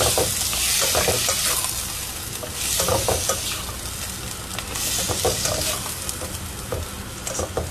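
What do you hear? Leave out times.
Raw pork cubes sizzling in hot oil with sautéed onions.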